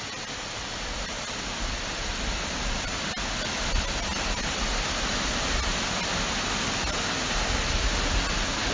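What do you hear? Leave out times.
Steady rushing hiss of falling water.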